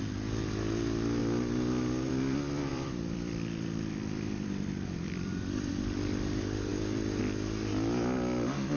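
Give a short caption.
Dirt bike engine running hard under the rider, its pitch climbing and dropping again and again as the throttle is worked and gears change.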